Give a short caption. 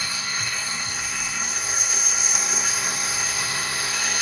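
N scale model diesel locomotives running on a layout: a steady, high-pitched whine from their motors grows louder as the trains approach.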